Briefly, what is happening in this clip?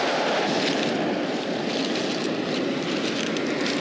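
The sea roaring.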